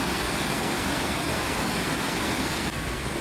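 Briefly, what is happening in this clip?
Water pouring over a low concrete weir.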